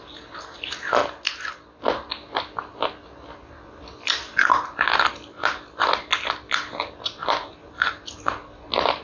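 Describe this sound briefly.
A person biting and chewing a crisp layered wafer bar close to the microphone.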